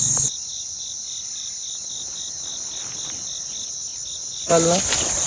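Insects trilling: a steady high-pitched buzz with a faint regular pulse about three times a second. A man's voice comes in near the end.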